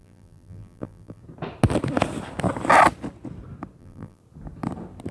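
Muffled thumps and knocks of footsteps stomping on the floor above, with a sharp knock about two seconds in and a brief, louder scraping rub about three seconds in.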